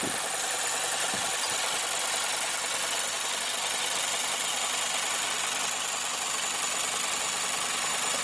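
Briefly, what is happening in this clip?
The 1.5 L SKYACTIV-G inline-four of a Mazda Roadster (MX-5, ND) idling steadily, heard close up from the open engine bay.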